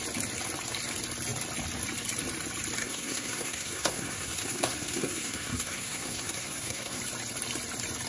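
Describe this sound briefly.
Electrolux Perfect Wash Turbo LT12F top-load washing machine recirculating rinse water.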